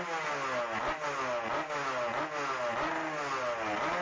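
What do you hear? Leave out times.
Yamaha RX-King two-stroke single-cylinder engine, fitted with a genuine YZ ignition magnet, being revved hard under test.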